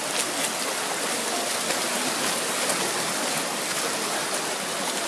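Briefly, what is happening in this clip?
Steady splashing and churning of water from swimmers doing front crawl in a pool, a continuous wash of noise with small splash clicks throughout.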